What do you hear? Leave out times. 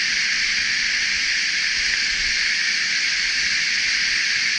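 Steady rushing hiss of water cascading down a narrow cave passage, with a few soft low bumps.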